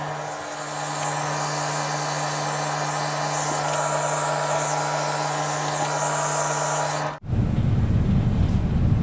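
Orbital sander running steadily, a hum with hiss, wet-sanding clear coat with 1500-grit Trizact. About three-quarters of the way through it cuts off abruptly and a low rumbling noise takes over.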